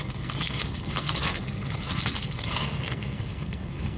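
Short scratches, clicks and rustles as macaques pick food from a hand and shift on a wooden ledge, over a steady low rumble.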